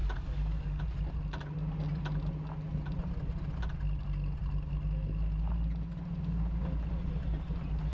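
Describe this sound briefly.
Chevrolet Silverado pickup's engine running with a steady low drone while driving a gravel trail. Occasional sharp knocks and rattles come from the bumpy ground.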